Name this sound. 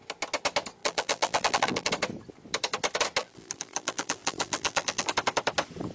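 hand tool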